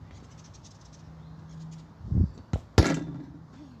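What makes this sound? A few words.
impact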